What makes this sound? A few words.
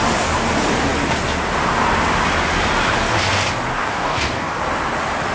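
traffic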